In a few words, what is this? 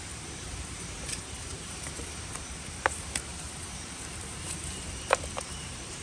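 slag handling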